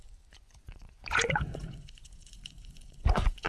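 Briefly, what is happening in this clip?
Sea water sloshing and gurgling around the camera.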